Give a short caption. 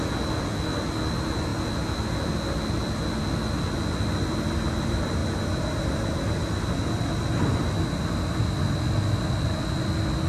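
Cooling tower fan running on a variable frequency drive.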